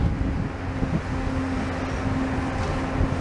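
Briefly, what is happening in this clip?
Tracked excavator's diesel engine running steadily while its demolition grab breaks and lifts timber and rubble, with cracks and knocks of splintering wood and falling debris.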